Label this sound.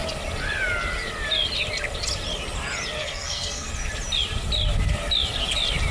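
birds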